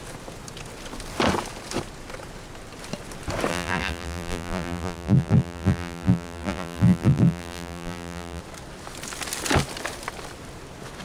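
Loose soil being scooped and scraped by hand into a woven basket: rustling scrapes, a quick run of dull thumps midway, and a louder scrape of dirt near the end.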